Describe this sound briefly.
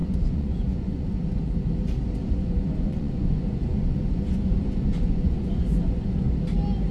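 Steady low rumble inside an Airbus A320neo's cabin on the ground before takeoff, the engines and air conditioning running evenly with no spool-up, with faint scattered clicks.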